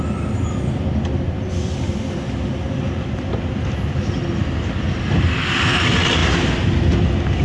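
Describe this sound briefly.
Scania bus running at speed, heard from the driver's cab: steady engine and road noise with rattles and knocks.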